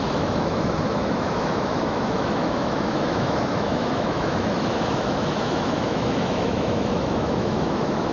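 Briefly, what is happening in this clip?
Black Sea surf breaking and washing up over a flat sandy beach close to the microphone, a steady rush of water.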